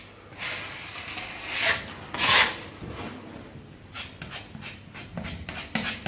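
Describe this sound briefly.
Hand scraper spreading and smoothing ready-mixed plaster skim over a crack in a plastered wall.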